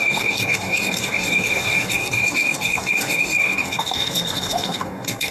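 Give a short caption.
Metal wire whisk beating a liquid batter of milk, egg and yeast in a glass bowl, its wires clicking and ticking against the glass.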